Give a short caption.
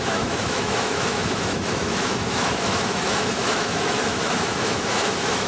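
Steady rushing noise of whitewater pouring over a river drop and churning below it, with wind on the microphone.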